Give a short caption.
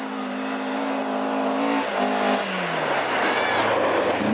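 Rally car engine at high revs.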